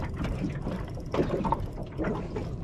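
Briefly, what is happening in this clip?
Water slapping and lapping against the hull of a small boat, with irregular small clicks from a spinning reel as a hooked kingfish is played on a bent rod.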